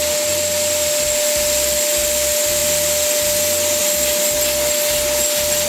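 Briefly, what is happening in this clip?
Electrolux A10N1 wet-and-dry canister vacuum cleaner running steadily: a constant motor whine over the rush of air through the hose. It has just been serviced, with its foam filters cleaned and a new dust bag fitted.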